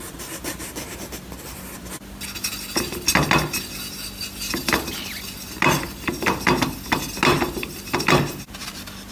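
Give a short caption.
Coloured pencil scratching across textured watercolour paper in short strokes, faint.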